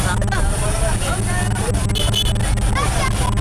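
Motorcycle engine running at low speed with a steady low hum, under the chatter of a crowd of people close by.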